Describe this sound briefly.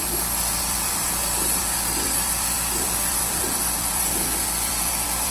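Steady machine noise from a CO2 laser cutter's support equipment as a job starts: an air compressor and an exhaust fan running, with faint regular blips.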